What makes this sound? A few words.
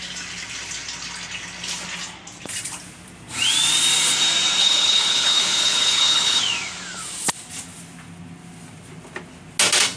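hand dryer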